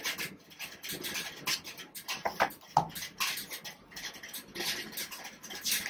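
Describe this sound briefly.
Cardboard phone box, insert tray and paper wrapping being handled: irregular rustling and scraping.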